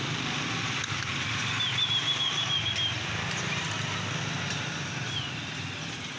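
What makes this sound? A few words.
babbler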